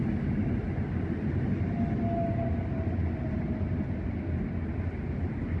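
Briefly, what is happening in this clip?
Southern Class 377 Electrostar electric multiple unit pulling away.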